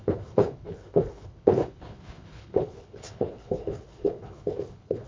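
Marker pen writing on a whiteboard: a quick series of short, separate strokes, about three a second.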